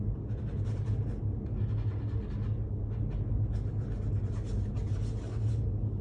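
A paintbrush loaded with watercolor paint brushed across paper in a run of short strokes, over a steady low hum.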